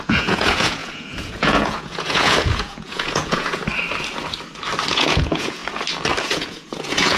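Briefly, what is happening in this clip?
Orange plastic courier mailer being torn open and crumpled by hand.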